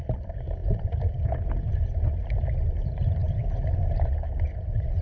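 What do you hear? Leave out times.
Underwater cutting torch burning through steel: a steady bubbling rumble from the gas and bubbles at the cut, with irregular crackles and pops throughout.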